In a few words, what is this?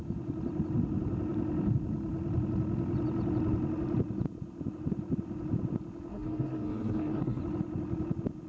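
boat motor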